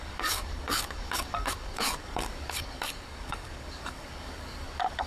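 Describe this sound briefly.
Kitchen knife chopping zucchini on a wooden cutting board.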